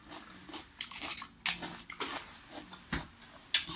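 A person chewing crisp raw cabbage leaves, with irregular crunches; the loudest come about one and a half seconds in and just before the end.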